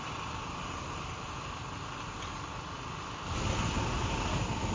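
Street ambience with motor vehicle engine noise running steadily. About three and a half seconds in, the sound gets louder and heavier in the low end.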